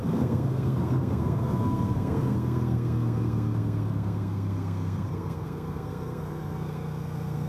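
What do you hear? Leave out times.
Motorcycle engine heard from on board at track speed, mixed with wind rush.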